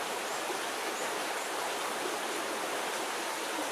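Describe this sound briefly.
Shallow stream flowing over rocks: a steady, even rush of water.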